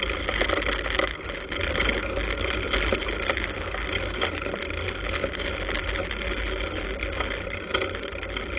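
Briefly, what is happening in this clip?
Wind rushing steadily over a bicycle-mounted camera's microphone while riding, with motorbike and car traffic close by.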